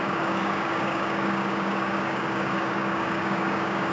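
Steady background noise: an even hiss with a constant low hum running under it, and no distinct events.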